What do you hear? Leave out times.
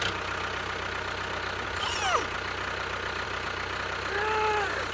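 Steady engine-like running noise.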